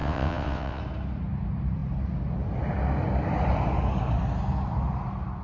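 New Holland 7840 tractor running steadily under load as it pulls a power harrow and combi seed drill across the field. The sound fades out at the very end.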